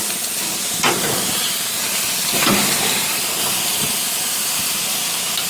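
Ham steaks sizzling on a very hot infrared grill, a steady hiss with a few short sharp pops.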